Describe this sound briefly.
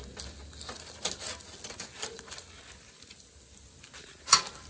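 Aluminium foil crinkling and rustling, with scattered clicks and knocks of things being handled.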